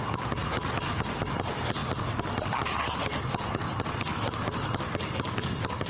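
Two basketballs dribbled alternately on a hardwood gym floor: a quick, even run of bounces.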